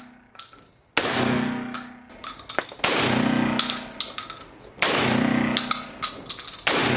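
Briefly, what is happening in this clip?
A series of small metallic clicks from handling the shotgun.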